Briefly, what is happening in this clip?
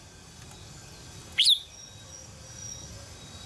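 Red-whiskered bulbul singing.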